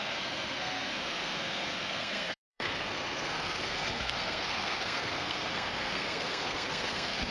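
Steady rushing of river water pouring over a falls, a dense even noise, which cuts out completely for a moment about two and a half seconds in.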